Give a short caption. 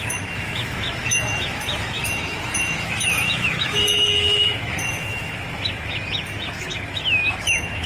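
Birds chirping in quick runs of short rising and falling notes.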